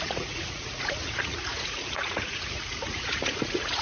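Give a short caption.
Water splashing and sloshing in a shallow forest stream: scattered short splashes and knocks over a steady low rush of water.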